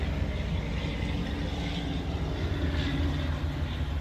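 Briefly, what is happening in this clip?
2020 Chevrolet Silverado High Country pickup's engine running steadily.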